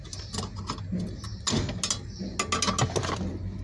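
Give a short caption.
Irregular metallic clicks and knocks of hands and tools working the clutch pedal bracket loose under the dashboard of an Isuzu D-Max pickup, over a steady low hum.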